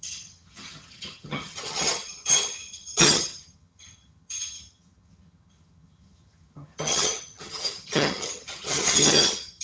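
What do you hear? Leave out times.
Metal tool parts clinking and rattling in several short bouts.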